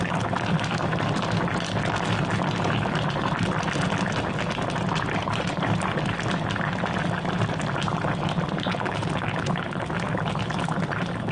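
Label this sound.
boiling liquid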